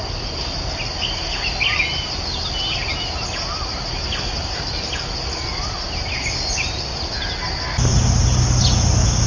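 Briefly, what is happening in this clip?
Outdoor birdsong from several birds: many short chirps and whistles, with a steady high-pitched drone underneath.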